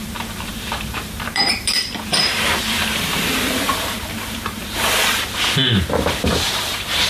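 Stemmed glass tasting glasses clinking as they are handled and set down on the table: three sharp, ringing clinks about one to two seconds in, followed by softer rustling.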